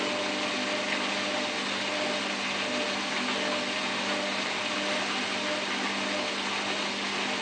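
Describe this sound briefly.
Samsung WF8804RPA front-loading washing machine in its final spin, the drum turning at a steady high speed with a steady motor hum and whine over a rushing hiss.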